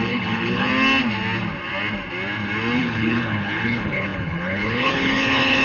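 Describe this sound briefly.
A supercharged Arctic Cat 800 two-stroke snowmobile engine, heard on board, revving up and down again and again as the throttle is worked while climbing in deep snow.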